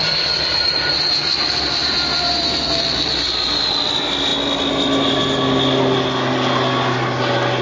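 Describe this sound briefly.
Rolls-Royce Dart turboprop engines of Hawker Siddeley Andover C1 aircraft in a low flypast: a high whine over the propeller drone.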